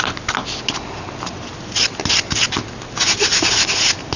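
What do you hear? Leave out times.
A folded piece of card scrubbed over card stock to blend ink.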